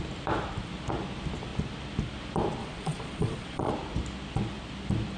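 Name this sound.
battery cells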